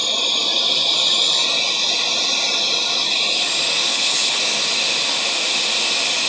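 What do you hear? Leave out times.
Hot air rework station blowing a steady hiss of hot air over a RAM module's memory chips to reflow their solder.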